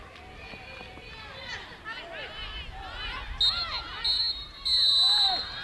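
Referee's whistle blown three times, two short blasts and then a longer one, the full-time whistle ending the match. Players' shouts carry across the pitch around it.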